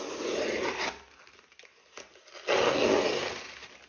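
A blade drawn along the packing tape of a cardboard parcel, slitting it open: two scraping strokes of about a second each, the second starting a little past halfway.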